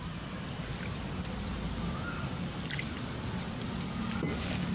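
A hand mixing and tossing spice- and flour-coated snake gourd slices in a steel bowl: soft squishing and rustling with scattered faint ticks, and one sharper tap against the bowl a little before the end.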